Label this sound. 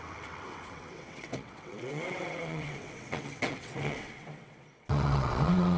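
car engine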